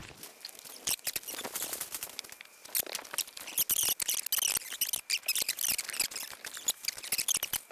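Footsteps crunching on gravel strewn with dry fallen leaves: irregular sharp crackles that start about a second in and come thickest in the middle.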